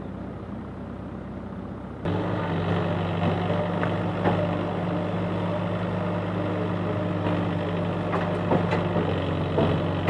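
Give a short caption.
Diesel engine of a CASE backhoe loader running steadily while it works its hydraulic arm, with sharp knocks of rocks landing in a steel tractor trolley several times.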